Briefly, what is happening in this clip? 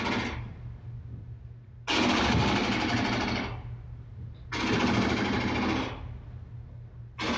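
Simulated rapid-fire gunfire for a toy gun fight.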